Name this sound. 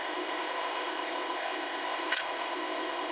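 knife click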